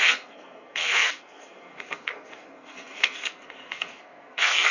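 Freshly sharpened kitchen knife slicing through a glossy magazine page held in the air: three quick cuts, each a short burst of paper noise, near the start, about a second in, and near the end, with quieter paper rustling between them.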